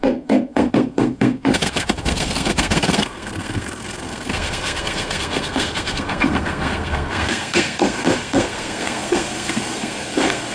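Hand work on a worn leather work boot during a teardown: a quick run of about eight sharp knocks, a brush scrubbing over the leather for a few seconds, then four more sharp knocks and a few scattered ones.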